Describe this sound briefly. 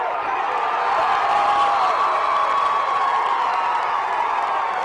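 High school football crowd cheering and yelling, many voices overlapping.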